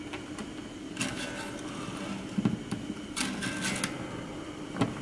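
A nylon guitar string being threaded through and tied at a classical guitar's bridge: faint scratchy rustles and small clicks of the string and fingers against the bridge, in clusters about a second in and again about three and a half seconds in.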